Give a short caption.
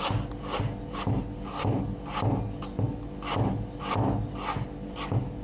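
Kitchen knife cutting a vegetable on a cutting board.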